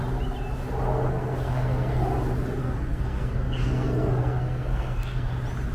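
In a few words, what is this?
vehicle engine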